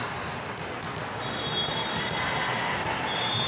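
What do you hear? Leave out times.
Echoing din of a big hall full of volleyball courts: the ball being struck and bouncing again and again, short high sneaker squeaks on the sport court, and a steady wash of crowd voices.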